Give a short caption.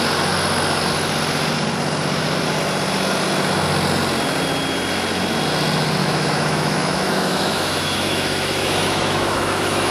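Turbocharged Farmtrac 45 tractor's diesel engine running steadily under load while pulling a cultivator through tilled soil, getting slightly louder as the tractor comes closer.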